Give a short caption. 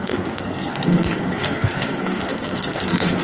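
Plastic courier mailer bag crinkling and crackling as it is handled and cut open with a small cutter.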